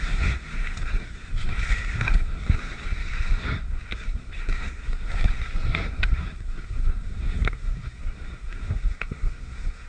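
Skis sliding and scraping down a packed snow track, a continuous hiss over low wind rumble on the microphone, with a few sharp clicks in the second half.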